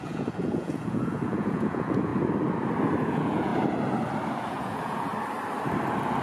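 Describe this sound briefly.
Wind buffeting the microphone over the low rumble of an ambulance idling in its bay.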